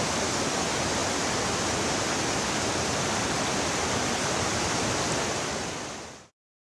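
Creek water rushing through whitewater rapids over boulders, a steady rush that fades out about six seconds in.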